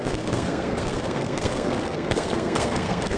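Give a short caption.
Fireworks barrage.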